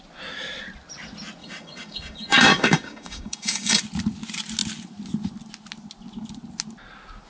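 Firewood being loaded into an Ozpig wood-fired stove. A loud, short, squeaky metal scrape comes about two and a half seconds in, then a run of knocks and clatters as pieces of pohutukawa wood are pushed into the firebox.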